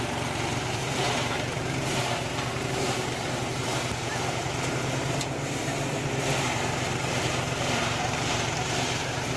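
Engine-driven paddy thresher running steadily: a constant drone under a loud rushing hiss that swells about once a second.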